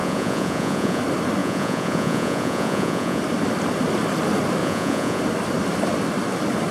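River rapids: white water rushing and churning over rocks, a steady even roar of water.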